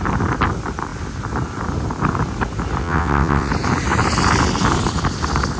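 Strong wind buffeting the microphone: a heavy, uneven rumble with gusty crackling.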